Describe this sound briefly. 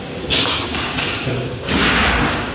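Indistinct voices of people close by, with a few dull thumps and knocks.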